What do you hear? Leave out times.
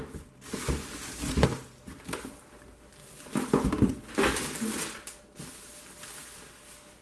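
Air fryer packaging being handled: irregular rustling and crinkling of plastic bags and foam wrap, polystyrene and cardboard rubbing and scraping.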